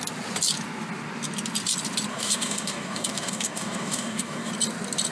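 Scattered light clicks and small rattles, several a second at times, over a low steady hum in a stationary car's cabin.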